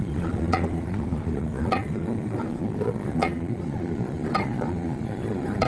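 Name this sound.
ladle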